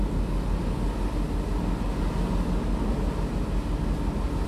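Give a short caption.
Passenger ferry underway: a steady low engine rumble with a constant hum, under the rush of sea water and wind along the ship.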